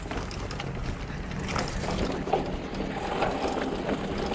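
Mountain bike rolling along a dirt trail, with the rear hub's freewheel ticking and a steady rolling rattle.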